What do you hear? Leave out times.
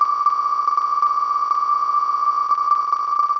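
Online spinning-wheel name picker's tick sound, the ticks coming so fast as the wheel spins that they merge into a steady high buzz.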